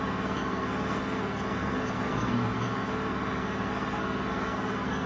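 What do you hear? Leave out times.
Haas VF-11/50 vertical machining center running with its spindle turning at 1,000 RPM: a steady machine hum of several pitches.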